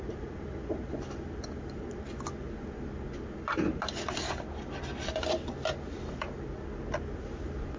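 Sharp clicks and taps of a gold metal lipstick case being handled, with its cap pulled off: a loud cluster of clicks about three and a half seconds in, then a few single clicks over the next three seconds.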